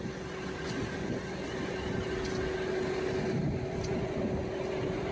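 Diesel power car of a DEMU train idling at a standstill: a steady engine drone with a constant hum.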